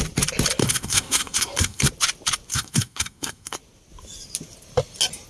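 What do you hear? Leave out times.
Pestle pounding dry-roasted chilies in a mortar.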